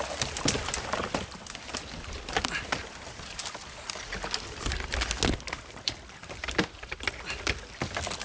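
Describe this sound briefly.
Seabird Discovery kayak being paddled on a river: water splashing from the paddle strokes, with sharp knocks now and then and wind rumbling on the microphone.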